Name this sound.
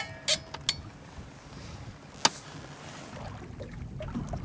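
thermos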